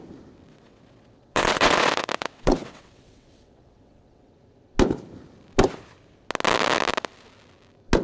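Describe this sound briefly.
Mammoth Crackle 2.25-inch firework cake firing its finale.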